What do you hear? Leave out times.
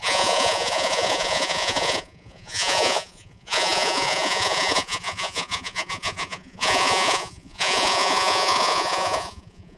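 Toy RC rock crawler driving across a deep bed of dried maize kernels: its electric motor and gearbox whirring while the tyres churn through the kernels.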